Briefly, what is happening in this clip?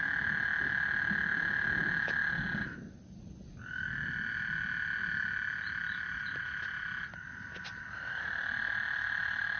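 Frogs calling.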